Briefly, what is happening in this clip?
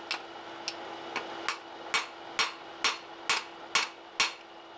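Blacksmith's hammer striking a hot wrapped-eye axe blank on a steel anvil to even out its cheeks.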